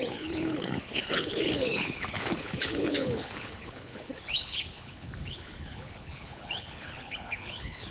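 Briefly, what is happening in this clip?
Rock doves cooing.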